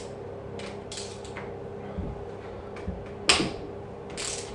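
Hand tools being readied and put to the cylinder-head bolts of a Honda CBX engine: a few light clicks and clinks, with one sharp knock about three and a half seconds in.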